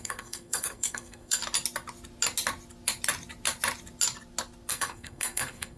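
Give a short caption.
Small hand wrench clicking on metal as the housing bolts of a Garrett TE62 turbocharger are worked loose: quick light metallic clicks in short irregular runs.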